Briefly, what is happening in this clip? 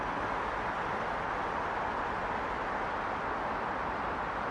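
Busy street traffic noise: a steady, even wash of passing cars and engines.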